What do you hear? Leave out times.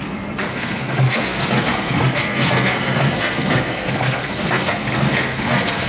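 Automatic energy-ball flow-wrapping machine running: a steady mechanical clatter with a regular knocking rhythm from its feed and wrapping mechanism.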